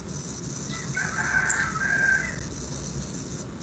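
A faint bird call, one call of about a second and a half, over the low hiss of an open meeting microphone.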